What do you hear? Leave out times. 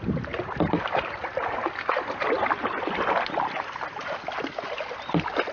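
Kayak paddle strokes splashing and dripping in creek water.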